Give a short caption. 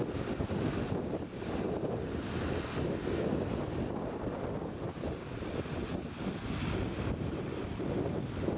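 Ford 8730 tractor's six-cylinder turbo diesel engine working steadily under load as it pulls a reversible plough through the ground, with wind buffeting the microphone.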